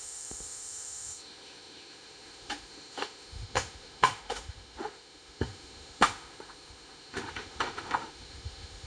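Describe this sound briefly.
Scattered sharp knocks and taps from hand work, irregularly spaced, over a steady high-pitched insect drone.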